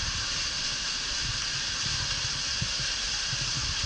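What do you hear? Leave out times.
Steady rushing hiss of water jets spraying up and splashing back down, with irregular low rumbles underneath.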